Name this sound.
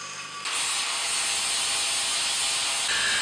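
grinder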